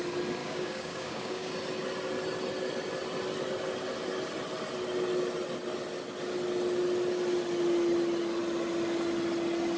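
Kärcher Puzzi 10/1 spray-extraction cleaner's suction motor running steadily, drawing dirty water up into its recovery tank: an even rush of air with one steady hum.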